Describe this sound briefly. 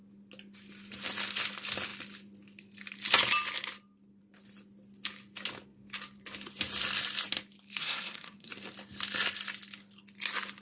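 Plastic wrapping crinkling and rustling in irregular bursts, with some sharper crackles, as gift packaging and candy wrappers are handled.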